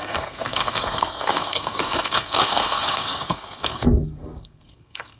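Paper sachet being crinkled and torn open by hand: a dense crackle of many small clicks that stops about four seconds in.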